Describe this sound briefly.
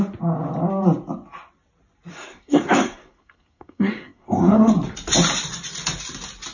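Two small dogs playfighting, growling in short repeated bursts.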